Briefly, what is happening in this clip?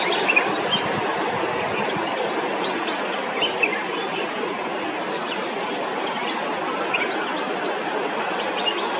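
Waterfall rushing steadily, with birds chirping now and then over it.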